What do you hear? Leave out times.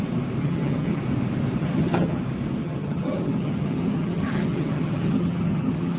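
Backhoe loader's diesel engine running at a steady idle.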